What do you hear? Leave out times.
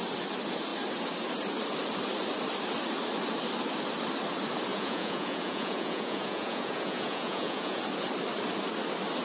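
Swollen river in flood.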